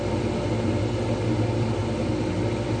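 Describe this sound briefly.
Wood lathe running at a steady speed, a constant hum with several held tones, while a cloth is held against the spinning resin pen blank to finish it.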